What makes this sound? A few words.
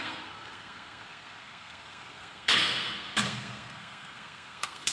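inline skates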